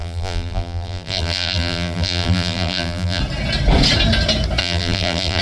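Footplate of a narrow-gauge steam locomotive: a rapid, irregular run of metallic clinks and rattles over a steady low rumble. One heavier knock comes about two-thirds of the way through.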